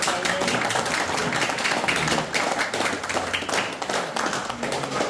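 An audience applauding: many hands clapping, starting suddenly and dying down near the end.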